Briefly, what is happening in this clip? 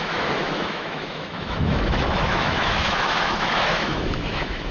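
Skis scraping over firm, chopped snow through turns, with wind rumbling on the microphone.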